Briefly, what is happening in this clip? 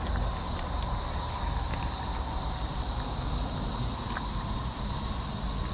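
Steady outdoor background noise: a low rumble under a continuous high hiss, with a few faint clicks scattered through.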